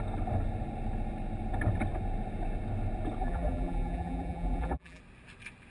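Steady low rumble of a fishing boat on the water, with a few light knocks and clicks from the deck; it cuts off abruptly about four and a half seconds in, leaving faint rustling and clicks.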